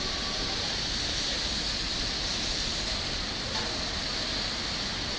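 Steady outdoor city background noise: an even wash of sound with no distinct events standing out.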